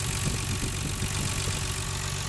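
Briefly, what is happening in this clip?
Nissan R32 Skyline GT-R's RB26DETT twin-turbo straight-six idling steadily, heard up close in the open engine bay. It runs evenly with no misfire.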